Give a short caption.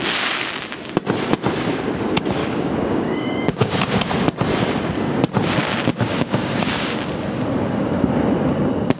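Aerial fireworks going off in quick succession, a steady run of bangs and pops.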